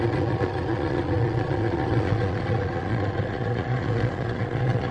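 Modified rod-building rotation motor running steadily, slowly turning a coffee can that holds the epoxy-coated fish eyes while the coating cures.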